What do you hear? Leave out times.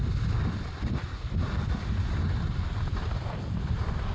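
Wind buffeting the microphone and snowboards scraping over groomed snow as the camera moves down the slope.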